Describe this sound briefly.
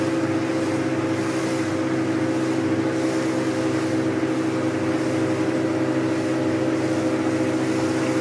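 Boat engine running steadily under way.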